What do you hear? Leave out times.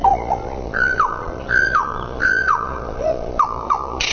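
Nightingale singing.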